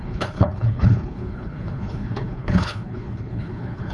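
Soil mix and a flowerpot being handled: a few short knocks and scrapes, with a longer, louder scrape a little past the middle, over a steady low hum.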